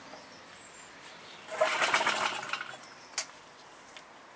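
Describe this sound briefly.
JAP 2A stationary engine pulled over by hand with its starter cord.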